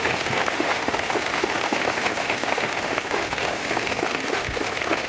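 A group of adults and children applauding: many hands clapping together in a steady, dense patter.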